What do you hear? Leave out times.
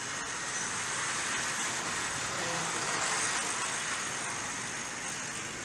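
OO gauge model trains running on the layout's track, a steady whirring hiss of motors and wheels on rail.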